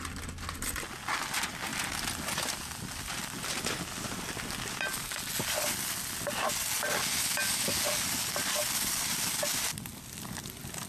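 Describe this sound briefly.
Potatoes, mushrooms and Brussels sprouts sizzling in a cast-iron skillet over a wood fire while a wooden spatula stirs them, knocking and scraping against the pan.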